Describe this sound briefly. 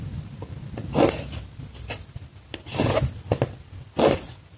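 Needle and embroidery thread being pulled through cross-stitch fabric, stitch after stitch.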